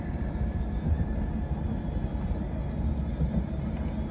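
Car driving: a steady low rumble of road and engine noise.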